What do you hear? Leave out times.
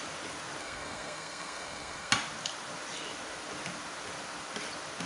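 Metal spoon and fork clinking against ceramic plates during a meal.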